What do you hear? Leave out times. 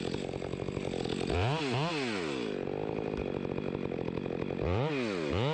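Two-stroke chainsaw idling, its throttle opened again and again so the engine note rises and falls.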